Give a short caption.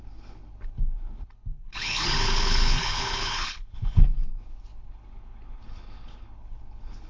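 Electric drill spinning a Dremel cutting disc, cutting into the plastic of a car key fob around the metal key blade.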